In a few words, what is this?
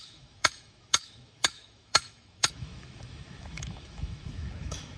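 hammer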